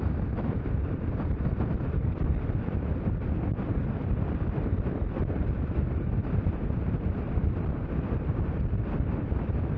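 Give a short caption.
Steady wind rush buffeting the microphone at road speed, mixed with the running of a Kawasaki Z750S motorcycle's inline-four engine at a steady cruise.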